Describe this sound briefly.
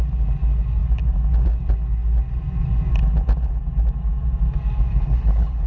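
Steady low rumble of wind and riding noise on the microphone of a moving bicycle, with a few faint clicks.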